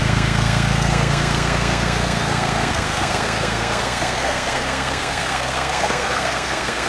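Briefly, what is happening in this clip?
Water swirling and draining down a whirlpool vortex: a steady rushing, splashing flow.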